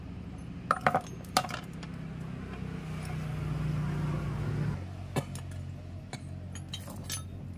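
Light metallic clinks as the steel parts of a scooter's centrifugal clutch shoe assembly are handled and fitted together, with a sharp metal tap right at the end. A low steady hum runs underneath, swelling and then dropping off about four and a half seconds in.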